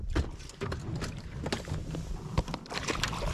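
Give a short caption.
Wind rumbling on the microphone, with scattered clicks and knocks from handling the pike and rod against the boat's gunwale.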